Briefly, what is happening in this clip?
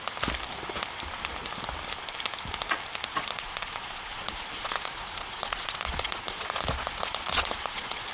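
Eggs and mushrooms frying in hot fat in a stainless steel pan over charcoal.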